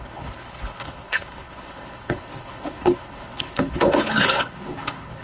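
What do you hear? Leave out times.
Scattered light knocks and clicks of an acoustic guitar being handled and moved about.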